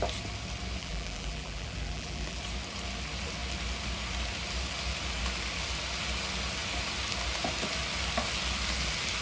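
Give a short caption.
Black-skinned chicken pieces sizzling as they sauté in a pot, the sizzle slowly growing louder.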